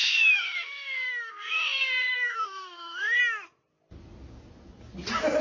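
A cat meowing in about four long, drawn-out calls that rise and fall in pitch. After a brief silence, mixed noise comes in near the end.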